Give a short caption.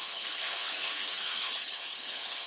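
Angle grinder cutting through a steel mesh fence.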